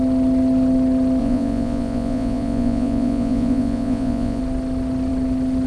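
Crystal singing bowl ringing with one steady, sustained low tone and two fainter higher overtones, holding an even level throughout.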